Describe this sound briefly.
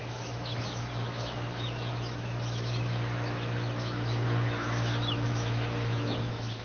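Many small birds chirping and twittering at once: dense, overlapping short high notes.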